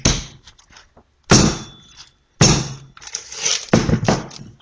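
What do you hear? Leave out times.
Hard knocks of a metal loaf pan holding a frozen candy bar against a kitchen countertop.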